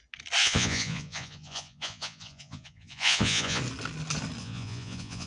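Two Beyblade spinning tops launched into a plastic stadium one after the other, each landing with a sudden loud hissing start, the first about a second in and the second about three and a half seconds in. The tops then spin with a steady low hum, rattling and scraping on the stadium floor.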